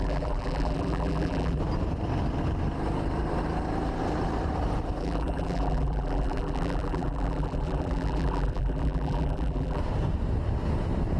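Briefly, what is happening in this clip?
Go-kart engine running hard on track, heard from onboard the kart over a steady rush of wind and road noise; the engine note shifts up and down with the throttle through the corners.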